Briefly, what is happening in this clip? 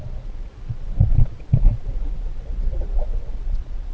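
Muffled underwater sound picked up by a submerged camera.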